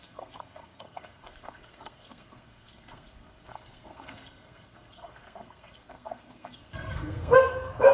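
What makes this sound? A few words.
dog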